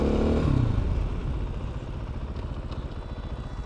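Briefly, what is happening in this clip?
Dirt bike engine revving as the bike accelerates, its pitch climbing and dropping again and again with the gear changes, over steady wind noise.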